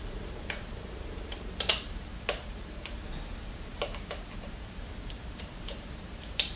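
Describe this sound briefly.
Light, irregular clicks and taps of a SRAM XX1 rear derailleur's metal and plastic parts being handled and fitted together by hand.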